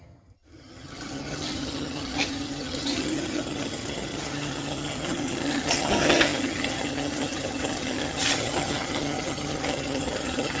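Gasoline draining in a thin steady stream from a 1960 Chevrolet Impala's fuel-tank drain plug and splashing into a plastic bucket, starting about half a second in.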